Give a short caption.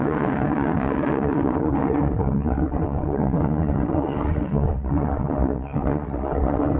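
Loud, steady rumble of wind buffeting the microphone over the engine and tyre noise of a moving vehicle, with a faint steady hum underneath.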